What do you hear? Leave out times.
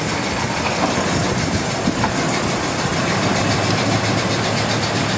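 British Rail Class 03 diesel shunter's Gardner eight-cylinder engine running steadily as the locomotive moves along the track. It gets louder as the loco passes close.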